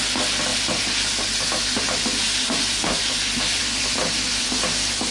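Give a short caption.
Meat frying in oil in a hot pan, sizzling.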